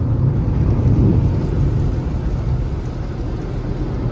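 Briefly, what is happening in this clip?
Automatic tunnel car wash heard from inside the car.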